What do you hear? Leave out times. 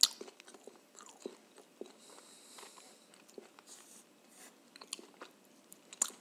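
A person biting into and chewing a homemade shawarma wrapped in lavash.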